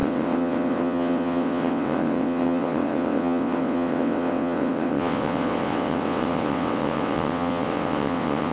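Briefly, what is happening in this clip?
Heavy engine running steadily, in several stretches that change abruptly.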